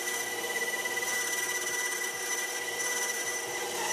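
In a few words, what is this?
band saw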